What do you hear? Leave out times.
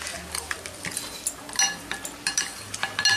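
Metal spoon stirring thick gram-flour batter in a glass bowl, with scattered sharp clinks of the spoon against the glass.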